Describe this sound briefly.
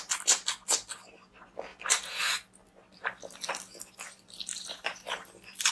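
Close-miked mouth sounds of eating curry with rice by hand: wet chewing and lip smacks in quick, irregular clicks.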